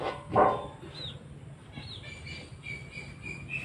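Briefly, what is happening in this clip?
Small birds chirping in the background.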